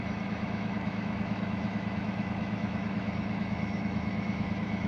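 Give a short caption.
A vehicle engine idling steadily, a low, even hum.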